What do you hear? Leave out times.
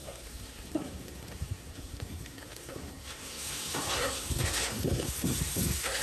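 Diced potatoes frying on a Blackstone griddle's flat steel top, sizzling steadily, with a metal spatula repeatedly scraping and clattering as the potatoes are turned.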